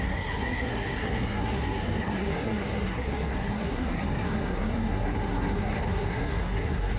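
Heavy diesel lorry engine running steadily at low revs as a vintage ERF lorry drives slowly across the grass.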